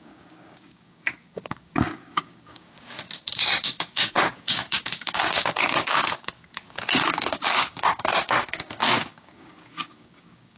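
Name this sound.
tape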